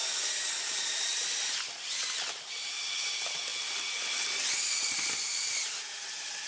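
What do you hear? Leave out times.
Makita cordless drill turning a paddle mixer through concrete mix in a plastic bucket.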